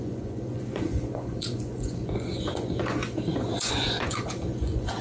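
Close-miked mouth sounds of a person chewing saucy chicken: faint wet smacks and clicks. About three and a half seconds in comes a sharper click of a fork against a ceramic plate.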